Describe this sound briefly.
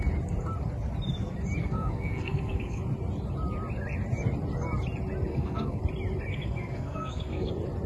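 Assorted birds chirping and calling, many short high chirps scattered throughout, over a steady low rumble.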